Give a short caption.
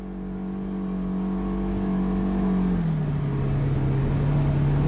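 Side-by-side UTV's engine heard from the cab, running steadily at low revs while crawling along a sand track.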